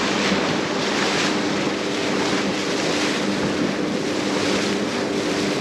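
Motor boat under way on open sea: a steady engine hum under a loud rush of wind on the microphone and water along the hull.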